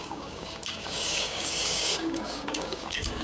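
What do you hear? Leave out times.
Close-up eating sounds: wet chewing and mouth smacking, with fingers squishing rice and curry by hand, heard as a string of short wet clicks.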